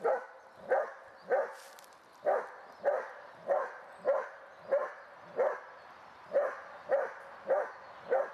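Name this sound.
dog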